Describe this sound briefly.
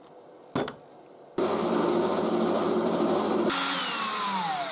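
A sharp click.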